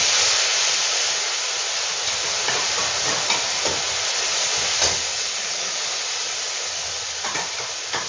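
Ground tomato puree hitting hot oil and cumin in a kadhai, sizzling loudly and slowly dying down. A spatula stirs through it with a few light clicks.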